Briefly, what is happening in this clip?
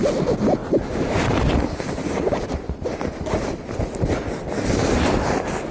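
Marmot CWM down sleeping bag with its Pertex Shield shell, and its compression sack, rustling as they are handled and pulled apart.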